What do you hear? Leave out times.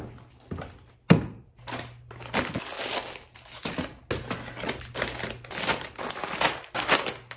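Plastic food containers, organiser trays and packaged groceries being handled and set down on a wooden table: a quick, continuous run of clacks and thunks mixed with crinkling plastic packaging.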